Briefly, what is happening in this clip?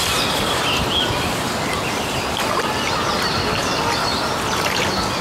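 Birds chirping, with a few small water splashes from a hooked carp wallowing at the surface beside a landing net.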